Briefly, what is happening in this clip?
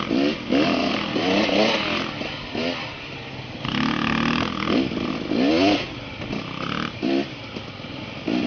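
Dirt bike engines revving, their pitch climbing and dropping again and again with the throttle, the nearest being the filming rider's own bike.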